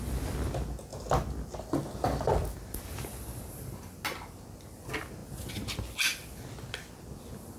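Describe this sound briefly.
Plastic water bottle being handled: scattered clicks, knocks and crinkles as the cap is twisted and the bottle is moved and set down on the table.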